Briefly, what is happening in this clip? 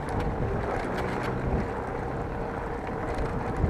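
Wind on the microphone and the rolling noise of a bicycle on the move.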